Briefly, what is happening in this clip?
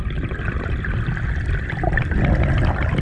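Water sloshing and gurgling around an underwater camera during a free dive, in uneven swells.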